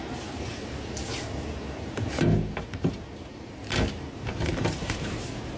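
Phone handling noise: two short, loud bumps as fingers touch and rub the phone near its microphone, about two and three and a half seconds in, over a low steady hum.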